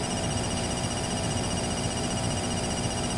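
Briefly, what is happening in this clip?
Steady droning background noise with several steady tones held unchanged throughout, and no speech.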